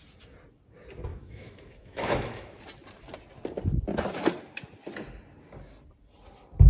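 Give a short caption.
Front door of a flat being unlocked and opened: a series of clicks, knocks and thuds from the lock, handle and door.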